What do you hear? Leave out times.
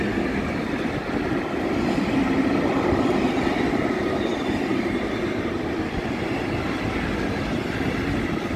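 Container freight wagons rolling past on the rails.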